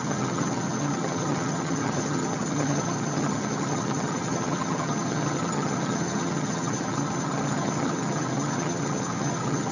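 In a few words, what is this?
lathe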